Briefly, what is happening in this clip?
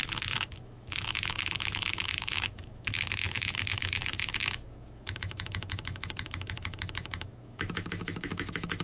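Typing on a Float65 bent-steel 65% mechanical keyboard with Gateron Lunar Probe linear switches, an FR4 plate, no foam and GMK keycaps, set on a bare wooden desk without a deskmat. The keystrokes come fast and steady in runs, broken by short pauses.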